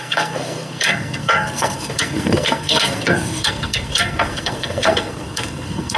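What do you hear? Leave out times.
Ratchet wrench clicking in short, irregular strokes while a brake caliper carrier bracket bolt is run in and tightened.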